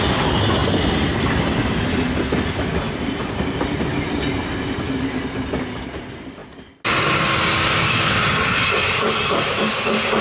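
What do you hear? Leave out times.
Small steam tank locomotive, SECR P class No. 178, moving slowly with steam hissing, its wheels clicking over pointwork.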